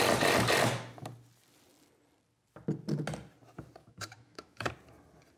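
A cordless drill/driver runs with a fast rattle as it drives a screw into the aluminium T-track on the plywood sled, and stops about a second in. A series of light knocks and clicks follows as the sled is handled.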